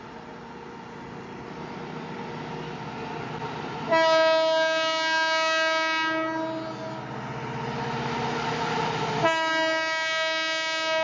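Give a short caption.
An EMD GT46MAC (WDG4) diesel-electric locomotive.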